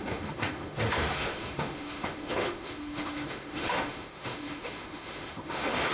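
Metal parts clinking and knocking against an oven's sheet-metal bottom pan as the burner, gas pipe and igniter are fitted and screwed in by hand. A handful of sharp metallic clinks at irregular intervals, the loudest about two-thirds of the way through.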